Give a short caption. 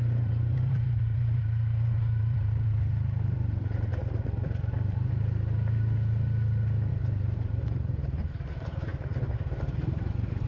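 Motorcycle engine under way.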